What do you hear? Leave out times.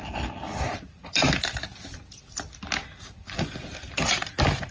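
Printed paper sheets being handled and pulled apart: scattered rustling and tearing.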